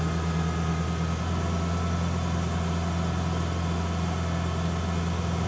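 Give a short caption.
Rice harvester's engine running continuously.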